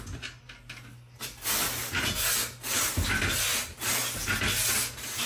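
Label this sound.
pull-up bar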